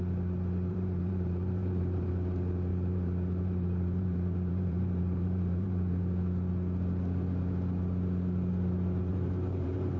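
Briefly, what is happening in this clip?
Cabin sound of a De Havilland Canada Dash 8 Q400 in its climb after takeoff: its Pratt & Whitney Canada PW150A turboprops and six-blade propellers make a steady, loud, deep propeller drone with evenly stacked overtones over a rushing noise.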